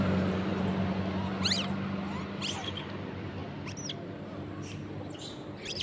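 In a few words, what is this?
vehicle engine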